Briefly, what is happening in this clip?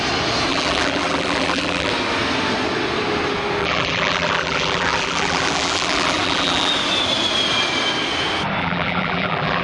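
Boeing jet airliners landing, one after another in short cut-together recordings: a loud, steady jet-engine roar with high whines that slide down in pitch as each aircraft passes low overhead on final approach.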